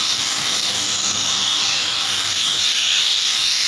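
Handheld electric grinder running steadily against a wooden window frame, a continuous high-pitched whine of a small fast motor.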